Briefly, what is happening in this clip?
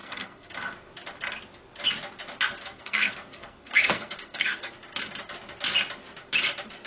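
Flexible water-cooling tubing handled and dragged through a PC case.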